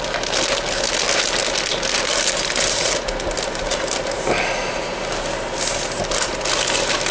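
Clear plastic packaging crinkling as it is handled, a run of irregular crackles.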